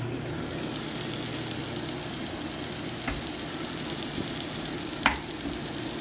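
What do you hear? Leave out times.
Antique General Electric refrigerator's open belt-driven compressor, electric motor and condenser fan running steadily with a low hum and an airy hiss.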